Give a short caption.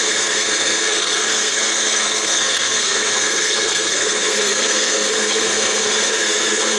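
A Nutribullet 600 and a Magic Bullet blender running together, blending spinach, carrots, celery and water into a smoothie. The motor noise is steady and loud throughout.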